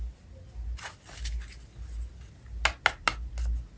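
A few soft, sharp clicks and taps, bunched about three seconds in, from a deck of tarot cards being picked up and handled, over a low steady hum.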